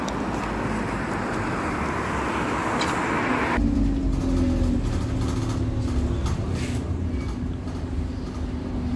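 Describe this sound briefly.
Road traffic on a wet road.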